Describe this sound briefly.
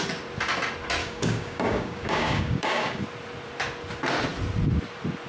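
Power tools at work on framing lumber: short runs of a drill driving screws, its whine dropping in pitch as each screw pulls tight.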